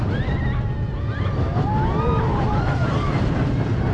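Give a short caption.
Small roller coaster train running, with a steady low rumble and wind buffeting the microphone. Over it come many short high shouts and squeals that rise and fall in pitch.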